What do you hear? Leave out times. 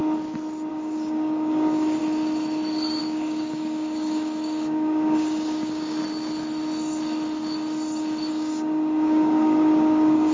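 Pedestal grinder's large stone wheel spinning with a steady hum while a steel knife blade is pressed against it in repeated passes, grinding with a hiss that stops and starts as the blade is lifted and set back on. The blade is being shaped on the wheel.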